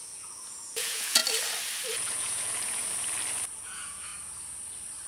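Outdoor village ambience with a steady high insect drone. About a second in, a louder hissing stretch with one sharp click breaks in, along with a few short chicken clucks. It cuts back to quieter ambience near the four-second mark.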